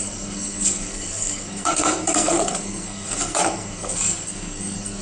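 Stainless-steel idli stand clinking and knocking against the steel steamer pot as it is set into the hot water. There are a few sharp metal knocks about two seconds in, another about three and a half seconds in, and lighter clatter between them.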